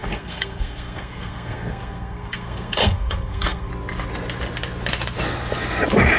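Handling noise of a lightweight portable projector screen frame being moved and turned over: light clicks and taps, a sharp knock about a third of the way in, and a louder scrape or thump near the end.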